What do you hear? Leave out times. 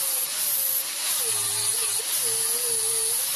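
Angle grinder grinding on a steel tube frame.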